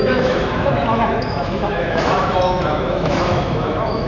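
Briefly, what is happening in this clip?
Sound of a basketball game in a large gymnasium: players' voices calling out, with a ball bouncing on the hardwood floor, all echoing in the hall.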